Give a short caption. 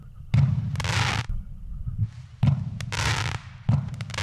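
A 200-gram consumer firework cake firing shots.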